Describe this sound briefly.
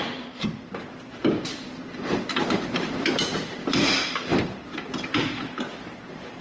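Plastic front bumper cover of a 2016+ Chevrolet Camaro being pulled free by hand: a series of sharp clicks and knocks as its retaining clips pop loose and the plastic shifts against the body.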